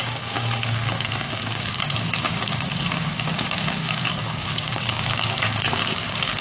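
Pre-wrapped Vietnamese spring rolls (nem) frying in hot oil in a pan: a steady sizzle with many small pops and crackles throughout.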